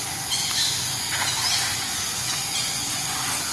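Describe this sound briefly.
Outdoor ambience: a steady insect drone with a few short, high chirping calls now and then.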